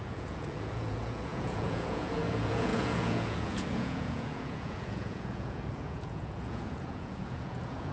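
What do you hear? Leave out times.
Street traffic: a steady rumble of cars.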